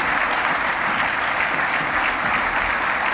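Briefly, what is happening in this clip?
Audience applause.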